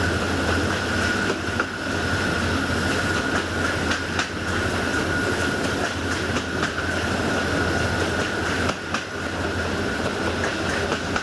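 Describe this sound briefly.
Train wheels running on the rails at speed, with a steady clickety-clack over the joints under a constant low rumble.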